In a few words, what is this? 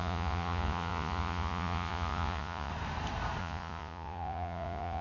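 siren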